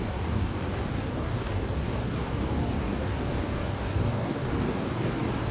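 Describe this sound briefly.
Fast-flowing floodwater rushing, a loud steady wash of noise.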